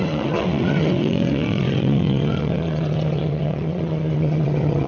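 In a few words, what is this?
vehicle engine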